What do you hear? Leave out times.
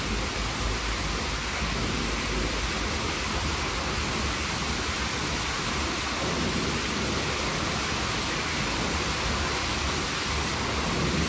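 WashTec SoftCare² Pro rollover car wash in its shampoo wash cycle: SofTecs² brushes turning over the car with water spraying, a steady rushing wash noise.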